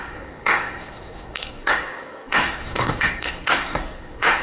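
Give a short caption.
Hand claps and finger snaps from a group of singers, each sharp and with a short echo.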